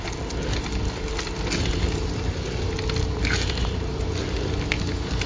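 An engine idling steadily, with scattered light clicks and ticks over it.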